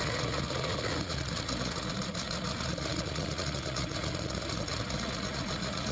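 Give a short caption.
1964 Evinrude Starflite two-stroke V4 outboard in a test barrel on its first start of the season.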